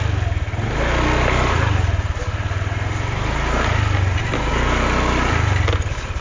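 Motorcycle engine running while riding a rough dirt trail, its low note swelling and easing a few times with the throttle, with a couple of light knocks from the bumps.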